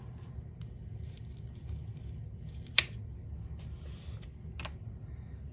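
A scraper dragged briefly across a metal nail-stamping plate to clear off the excess polish, a short hissy scrape about three and a half seconds in. A sharp click comes about a second before it, the loudest sound, and a smaller click shortly after.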